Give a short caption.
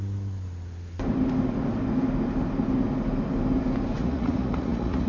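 A vehicle drives past on a paved road.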